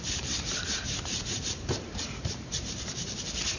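A paintbrush dry-brushing over a painted wooden block: faint, quick scratchy strokes, about four or five a second, that stop just before the end.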